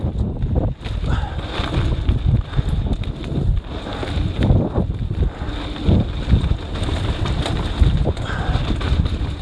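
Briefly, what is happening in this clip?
Wind buffeting an action camera's microphone during a mountain bike descent at speed, a steady low rumble. Many small knocks and rattles come from the bike running over a rough dirt trail.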